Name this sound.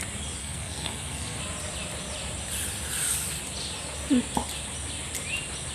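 bird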